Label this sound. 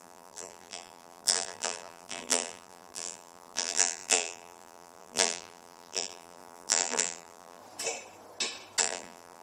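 bolts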